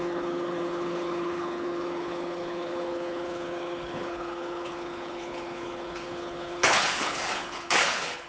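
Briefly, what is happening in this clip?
Machinery running with a steady hum of several tones.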